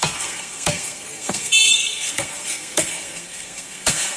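Heavy meat cleaver chopping beef and bone on a wooden log chopping block: about six hard, irregularly spaced strokes, roughly one every half second to a second. A brief high-pitched toot sounds near the middle.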